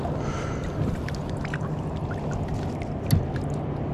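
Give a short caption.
Water lapping and sloshing against a fishing kayak's hull over a steady low rumble, with small clicks and a few knocks on the hull.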